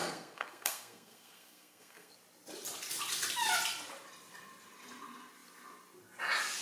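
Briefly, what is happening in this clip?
Baby macaque crying for milk, as it does when hungry.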